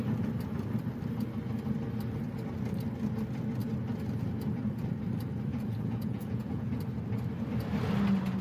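Cabin noise of a Piaggio Ape E City electric three-wheeler driving at speed: a steady low rumble of tyres and road with a faint hum from the drive. About eight seconds in it swells louder as an oncoming truck comes alongside.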